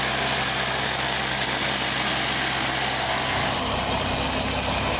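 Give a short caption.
Falch Scater 5 rotary surface cleaner blasting paving stones with 500-bar water jets: a loud steady hiss over the steady hum of the high-pressure pump's engine.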